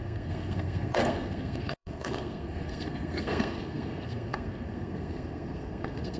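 A baseball smacking into a catcher's leather mitt: a sharp, loud crack about a second in, then a second, quieter smack about a second later, over faint open-air ballpark background.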